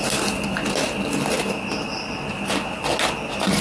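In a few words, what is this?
paper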